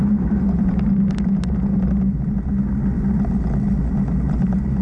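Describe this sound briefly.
Mountain bike ride noise: a loud, steady low rumble of wind and tyres on dirt singletrack, with a few sharp knocks from bumps along the way.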